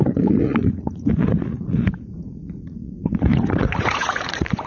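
Muffled water noise from a camera held underwater in shallow seawater: rumbling and churning with scattered knocks, which drops away about halfway through, then a rush of moving water shortly before the end.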